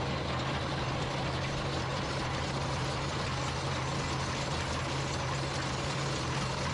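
Vermeer T600C track trencher digging: its diesel engine runs steadily under load while the digging chain clatters through the soil.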